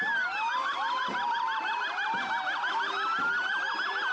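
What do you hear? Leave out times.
Several fire brigade vehicle sirens sounding at once, their slow rising-and-falling wails overlapping.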